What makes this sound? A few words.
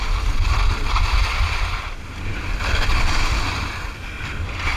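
skis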